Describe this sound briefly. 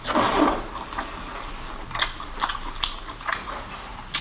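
Close-miked wet eating sounds of whole octopus in chili oil: sticky smacking and chewing with many short clicks.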